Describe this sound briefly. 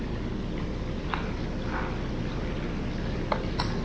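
A steady low hum that grows slightly louder, with scattered small drips and laps of pool water.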